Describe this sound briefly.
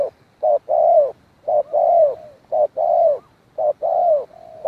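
Spotted dove cooing on the ground: a few soft coos early on.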